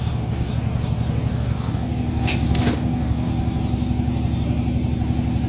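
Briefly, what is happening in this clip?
A steady low rumble.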